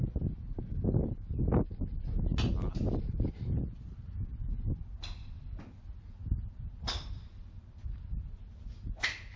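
Golf clubs striking balls at a driving range: about four sharp cracks a couple of seconds apart. A low, uneven rumble runs under the first half and fades.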